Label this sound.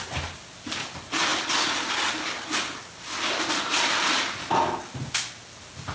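handling noise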